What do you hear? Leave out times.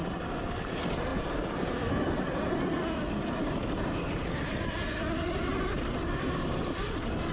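Talaria Sting electric dirt bike being ridden off-road: a steady loud rush of riding noise with a faint motor whine that rises and falls as the speed changes.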